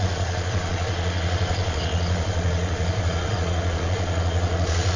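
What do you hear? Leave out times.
CC 205 diesel locomotives running in double traction as they approach slowly, a steady low engine rumble that grows gradually louder.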